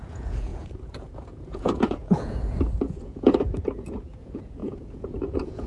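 Crackly rustling and clicking of a nylon carp weigh sling being handled and lifted on its cords onto a dial scale, with a few louder crinkles and knocks about one and a half to three and a half seconds in.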